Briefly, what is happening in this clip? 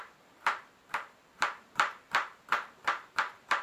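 Kitchen knife chopping bitter gourd (ampalaya) into small pieces on a plastic cutting board.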